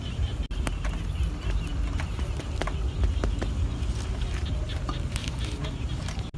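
Small wood fire crackling, with irregular sharp pops and snaps over a steady low rumble.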